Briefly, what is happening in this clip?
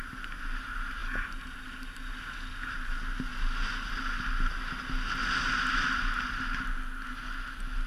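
Steady rush of wind over the camera's microphone and edges scraping over groomed snow on a downhill run.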